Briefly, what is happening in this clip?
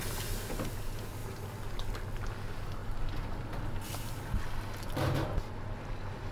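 Large pot of pork miso soup (tonjiru) boiling, a steady bubbling hiss, with a few knocks and clatters over it.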